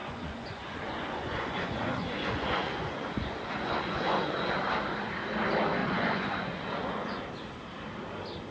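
Hawker business jet's twin rear-mounted turbofans on landing approach, passing overhead: a steady rush of engine noise that builds to a peak around the middle and then fades, with a thin high whine held throughout.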